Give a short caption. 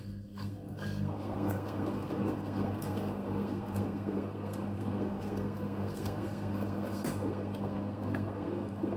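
Close-up chewing of a mouthful of som tam with thick noodles.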